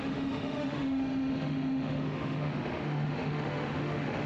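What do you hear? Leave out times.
Express train's LHB coaches running past close along the platform: a loud, steady rush of wheels on rail with a low droning hum throughout.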